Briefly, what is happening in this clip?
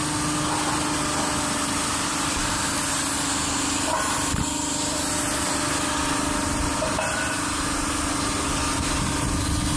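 Oxy-fuel cutting torch cutting steel, giving a steady loud hiss. A steady low hum runs underneath, and there are a few short clicks and knocks.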